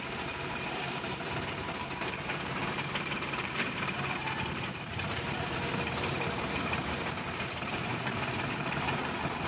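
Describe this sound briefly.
Sonalika DI-50 RX tractor's diesel engine idling.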